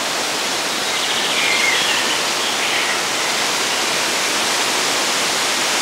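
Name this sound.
outdoor ambience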